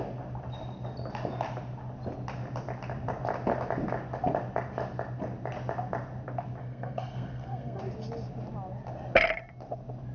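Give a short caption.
Ping-pong ball clicking off paddles and the table in irregular rally strokes.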